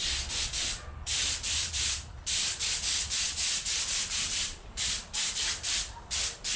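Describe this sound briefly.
Gravity-feed air spray gun on a compressed-air hose, its trigger pulled over and over.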